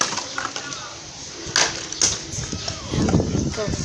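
Plastic bottle clacking against concrete as it is flipped and lands: one sharp hit about a quarter second in, then two more in quick succession just before halfway. A low rumble follows near the end.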